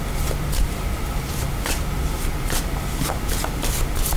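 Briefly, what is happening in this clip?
A deck of divination cards being shuffled by hand: a quiet, irregular run of short card clicks.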